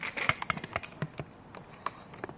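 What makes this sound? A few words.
engine turning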